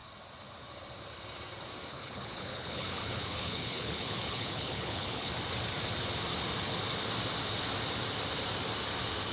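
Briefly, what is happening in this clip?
Northern Class 155 diesel multiple unit approaching and running past, its underfloor diesel engines and wheels growing steadily louder to a loud rumble.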